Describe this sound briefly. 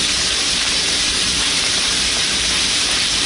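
Ground beef sizzling steadily in a hot nonstick frying pan as it browns, with light scraping and tapping from a slotted spatula breaking up the meat.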